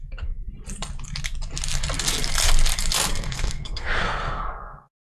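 Foil wrapper of a Panini Prizm hobby pack crinkled and torn open by hand: a dense run of sharp crackles and rips, then a short hiss as the wrapper is pulled away, cutting off suddenly near the end.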